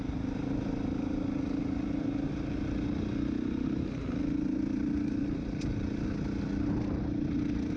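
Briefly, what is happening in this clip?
Enduro dirt bike engine running under load.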